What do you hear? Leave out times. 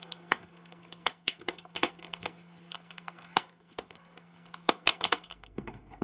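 Plastic push-pin clips along the lower lip of a Honda Pilot's front bumper being pried out with a screwdriver and trim tool: a string of irregular sharp plastic clicks and snaps as the centre buttons pop up and the retainers come free.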